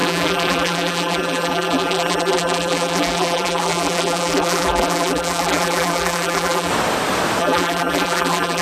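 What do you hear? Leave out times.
Pacific Ocean surf breaking and washing up a beach: a continuous rush of waves, swelling and easing slowly in its hiss.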